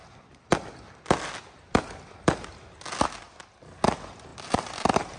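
Fireworks going off: about eight sharp bangs at irregular intervals, some trailing off in a short smear of sound.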